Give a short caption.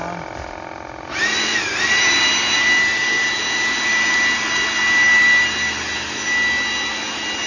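Ryobi 40-volt battery leaf blower fitted with a misting adaptor, running.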